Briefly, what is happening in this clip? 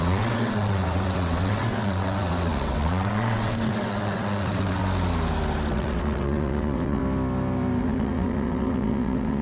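Grass trimmer running and cutting. The motor's pitch dips and recovers again and again as the head is swept through grass and weeds, with the hiss of the cutting line.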